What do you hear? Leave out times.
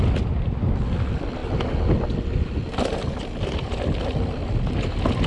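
Mountain bike riding on a dirt trail: wind buffeting the microphone over a steady rumble of tyres on dirt, with scattered sharp rattles and clicks from the bike.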